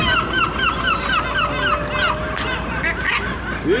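Gulls calling in a fast run of short, repeated notes, about five a second, that thins out to a few fainter calls after about two seconds.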